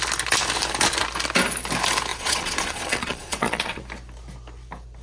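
A clear plastic bag of small hardware parts being opened and handled: the plastic crinkles and the loose parts clink and rattle against each other in scattered clicks, quieter near the end.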